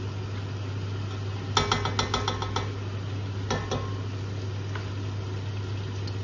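Metal serving spoon clinking against the pan and tub as masala paste is spooned into the curry: a quick run of about ten ringing clinks about one and a half seconds in, and one more knock about three and a half seconds in. A steady low hum runs underneath.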